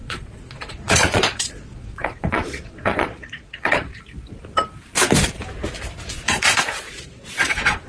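Irregular clicks, knocks and rustles of tableware being handled: chopsticks, dishes and a small container lid, about ten sharp sounds at uneven intervals.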